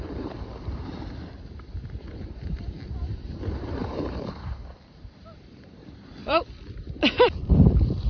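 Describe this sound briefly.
Wind rushing over the microphone while riding down a ski slope, with the hiss of a snowboard sliding over snow.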